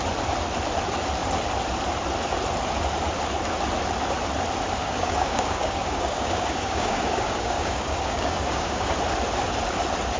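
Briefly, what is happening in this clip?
Pond water rushing steadily through a breach dug in a beaver dam.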